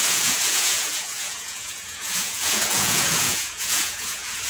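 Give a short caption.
Thin plastic bag rustling and crinkling as it is pulled over a flat-screen TV panel, coming in about four swells of crackling rustle.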